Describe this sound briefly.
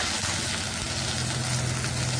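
Spice paste mixed with water hitting hot mustard oil in a kadai.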